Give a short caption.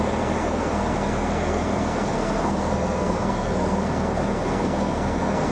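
Tractor-driven Diamond wheat thresher running under load as wheat sheaves are fed in. A loud, steady machine noise: the threshing drum and the tractor engine driving it, with an even low pulsing.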